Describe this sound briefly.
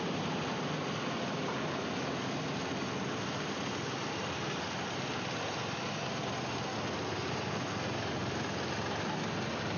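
Several small garden tractor engines running at low speed as a line of garden tractors drives slowly past. The engine noise is steady and overlapping.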